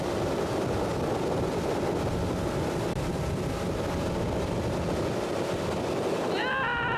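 Centurion Ri230 wakeboard boat under way: a steady rush of engine, churning wake and wind buffeting the microphone. Near the end, a long drawn-out shout with falling pitch.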